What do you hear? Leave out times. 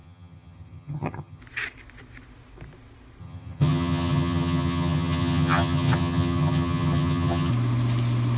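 Fried rice with diced ham, carrot and leek sizzling in a frying pan, over a steady low hum.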